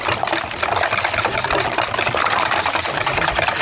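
Wire whisk beating eggs and cream in a stainless steel bowl: a fast, steady clicking of the wire tines against the metal.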